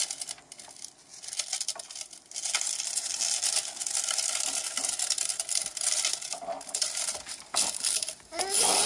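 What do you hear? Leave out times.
Hard plastic wheels of a toddler's big-wheel trike rolling and rattling over a concrete patio, in spells with a quieter lull between them.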